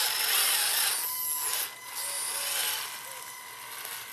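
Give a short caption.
Small electric motor and geartrain of a radio-controlled scale 6x6 truck whining as it crawls over rocks, the pitch wavering up and down with the throttle, over a gritty scraping hiss.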